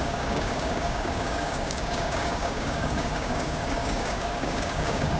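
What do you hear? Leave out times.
Steady rain falling on a wet surface, an even hiss of drops.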